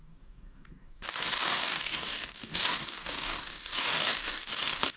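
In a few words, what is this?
crackling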